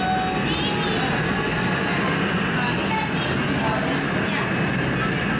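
Steady, even roar of the gas burners in a glassblowing hot shop, with voices talking faintly underneath.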